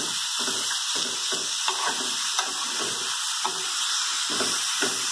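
Diced pork, corn and vegetables sizzling in oil in an aluminium frying pan on a gas burner, with a steady hiss, while a metal spoon stirs and scrapes through them in irregular strokes.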